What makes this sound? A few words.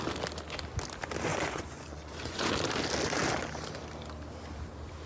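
plastic mesh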